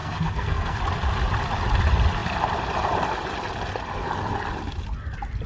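Fresh palm sap (pathaneer) poured from a plastic pot into a large metal pan: a steady splashing gush that tapers off and stops about four and a half seconds in.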